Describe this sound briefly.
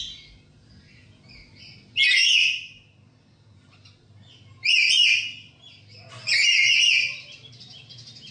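Black-capped lories calling.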